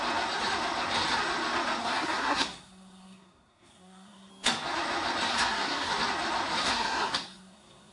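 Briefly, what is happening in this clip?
The 1970 Porsche 914/6's two-litre carburetted flat-six being cranked on the starter for its first start after decades of sitting, in repeated attempts.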